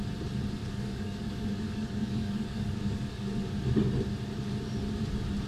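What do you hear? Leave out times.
A passenger train running, heard from inside the carriage: a steady low rumble of wheels on the rails with a steady hum, and a few louder knocks here and there.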